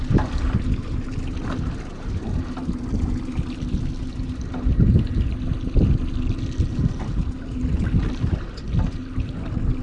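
Mercury outboard motor idling steadily on a small fishing boat, a constant hum, with wind buffeting the microphone and water sloshing against the hull.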